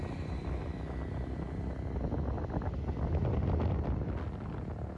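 Wind buffeting the microphone over the running engine and road noise of a motorbike being ridden along a road.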